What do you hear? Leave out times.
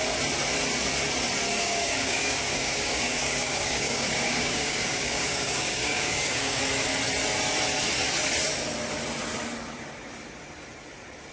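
Vertical hydraulic baler's motor and pump running steadily with a whine while the bale is held under compression.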